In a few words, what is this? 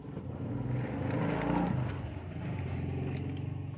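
vehicle engine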